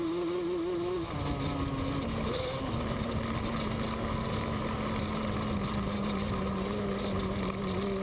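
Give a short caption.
Yamaha Banshee's twin-cylinder two-stroke engine heard from on board while riding.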